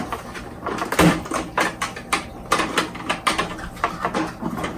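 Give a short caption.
Plastic clicks and knocks from a canister filter being handled as its latch clamps are undone.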